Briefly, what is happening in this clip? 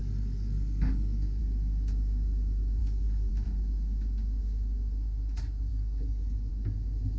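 A steady low rumble, with a few light knocks and clicks.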